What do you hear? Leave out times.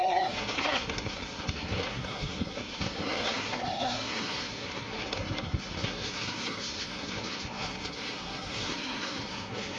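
Raw peanuts rattling as they are poured from a bag onto the stainless-steel infeed of a running continuous mesh-belt deep fryer, over the machine's steady running noise. A short high squeal sounds a few times.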